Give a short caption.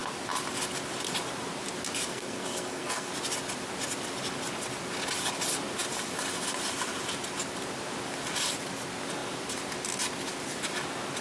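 Printed copy paper, folded as a dollar bill, crinkling and rustling under the fingers as it is creased and shaped: a string of short scratchy crackles.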